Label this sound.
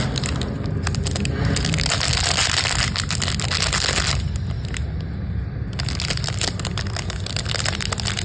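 candy wrapper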